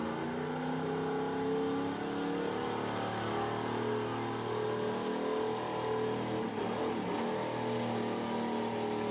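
Gasoline engine of a 1995 Ford 4x4 pickup running at high revs under heavy load while pulling a weight-transfer sled. The engine note rises and falls several times as the revs change.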